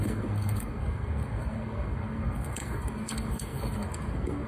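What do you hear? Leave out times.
Long-nose pliers clicking and scraping on a front crankshaft oil seal as it is twisted counter-clockwise in the timing chain cover to work it loose.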